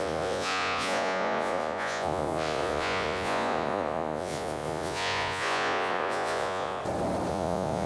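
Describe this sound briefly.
Skateboard wheels rolling on a concrete floor with a continuous rumble, broken by repeated thuds and clacks of boards being popped, landed and slapping the ground.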